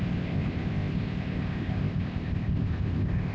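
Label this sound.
aircraft engine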